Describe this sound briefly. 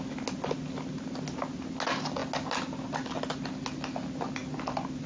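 Packaging of a diecast toy car being handled and opened.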